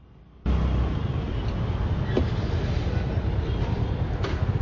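Steady road traffic noise with a low rumble of passing vehicles, starting suddenly about half a second in.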